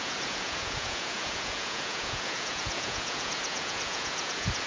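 Steady outdoor hiss of open air on the microphone. From about two and a half seconds in comes a faint, fast trill of high ticks, and there is one soft low thump near the end.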